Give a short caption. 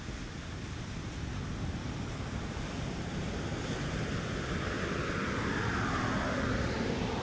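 A car driving along the road toward the recorder.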